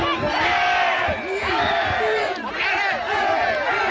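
Crowd of Muay Thai spectators shouting and yelling together, many voices overlapping, reacting to an exchange of kicks in the ring.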